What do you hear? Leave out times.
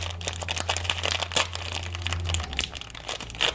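Plastic spaghetti package crinkling and crackling as it is handled, in quick irregular crackles.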